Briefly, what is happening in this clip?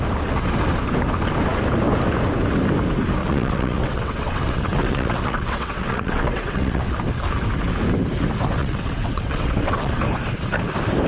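Wind buffeting a GoPro microphone while a mountain bike rolls steadily down a rocky desert trail, its tyres running over loose dirt and stones.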